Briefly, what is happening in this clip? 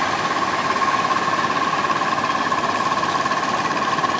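An engine running steadily with an even droning tone, over a steady hiss that fits surf breaking.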